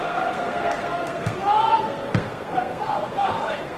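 Football match sound from pitch level: voices calling out over the stadium crowd, and two dull thuds of the ball being played, about a third of the way in and just past halfway, the second one louder.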